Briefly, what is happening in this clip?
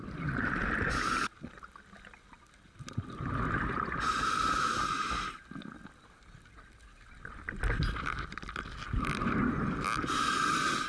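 Scuba diver breathing through a regulator underwater.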